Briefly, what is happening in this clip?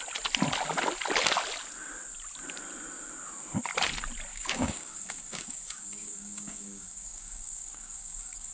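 Steady high-pitched insect drone from the creekside.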